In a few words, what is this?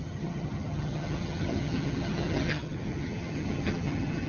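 train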